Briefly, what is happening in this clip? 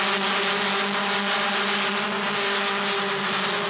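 Mazda MX-5 race cars running at speed on the circuit: a loud, steady engine drone that holds nearly the same pitch throughout.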